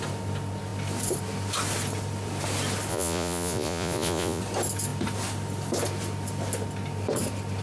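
Large fabric sheets being handled and smoothed out by hand: scattered short rustles and soft taps, the loudest a little before the end, over a steady low hum.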